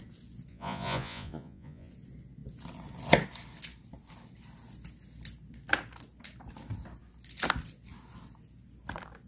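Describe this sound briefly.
Kitchen knife slicing through peeled white onions on a wooden cutting board: irregular crisp cuts and knocks of the blade on the board.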